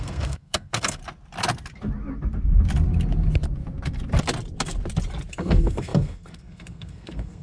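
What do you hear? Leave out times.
A string of clunks and knocks with keys jangling: a house door, a car door and a rear liftgate being opened and shut.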